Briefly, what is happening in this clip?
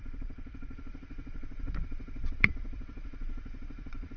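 Honda CRF250L's single-cylinder four-stroke engine running at low revs over a rough dirt trail, with a few sharp knocks from the bike.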